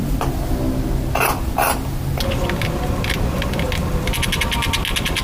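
Tailor's shears cutting through corduroy fabric: a few separate snipping clicks, then a rapid run of about ten clicks a second lasting over a second near the end.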